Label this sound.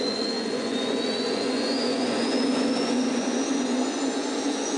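model jet turbine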